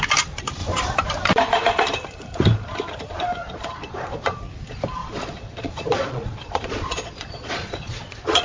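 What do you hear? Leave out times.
Metal clinks and taps of hand tools on a small air-cooled Robin engine being stripped down.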